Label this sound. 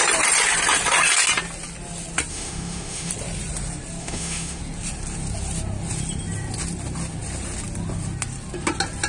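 dishes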